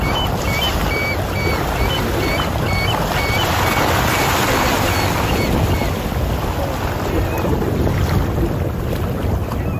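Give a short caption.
Steady outdoor waterside ambience: wind on the microphone and water, with a low rumble underneath.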